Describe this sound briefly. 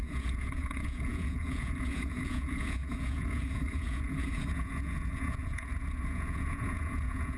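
Wind buffeting the microphone and the rattle of a Liteville 301 mountain bike rolling down a rough dirt trail.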